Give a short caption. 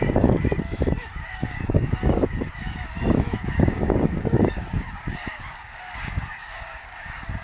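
A large flock of snow geese in flight, a dense chorus of many birds honking at once without a break.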